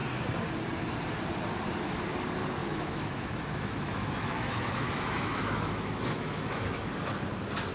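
Steady road traffic noise from cars, taxis and scooters on a multi-lane city road, with a low engine hum under it and one vehicle passing louder about four and a half to five and a half seconds in.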